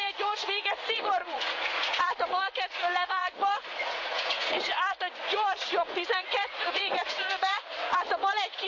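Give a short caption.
Rally car engine driven hard inside the cabin, its revs rising and falling with gear changes and braking, with frequent sharp cracks and knocks.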